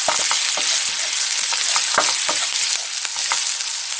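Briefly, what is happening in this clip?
Burgers and hot dogs sizzling on a hot grill: a steady hiss with scattered crackling pops.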